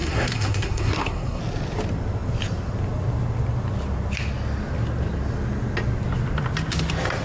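Scattered sharp plastic clicks and light knocks as hands work the wiring connectors and plastic ECU box, over a steady low hum.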